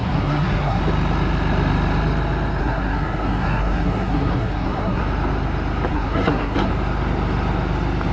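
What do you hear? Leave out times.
A John Deere 8110 tractor's diesel engine runs steadily under load while backing up a pair of gravity wagons.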